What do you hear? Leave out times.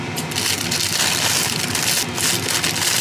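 Kitchen handling sounds.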